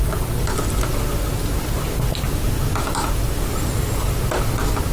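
Keys being pressed: light, irregular clicks about one or two a second, the loudest about three seconds in.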